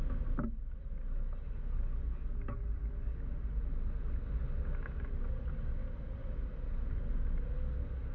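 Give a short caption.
Airflow buffeting the microphone of a camera mounted on a tandem hang glider's wing in flight.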